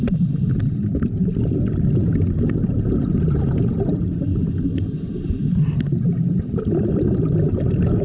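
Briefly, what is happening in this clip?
Muffled underwater rumble and gurgling of scuba divers' exhaust bubbles, heard through a camera's waterproof housing.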